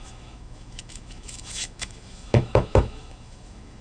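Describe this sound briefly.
Rigid clear plastic top loaders for trading cards handled with small clicks and rustles.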